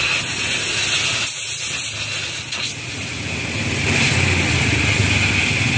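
Gas welding torch flame hissing steadily while welding a seam on a steel motorcycle fuel tank. A low rumble joins the hiss about three and a half seconds in.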